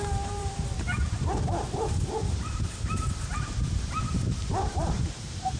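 Australian cattle dog whining and giving short yips while heeling, a run of brief high calls, some sliding down in pitch, typical of an excited working dog.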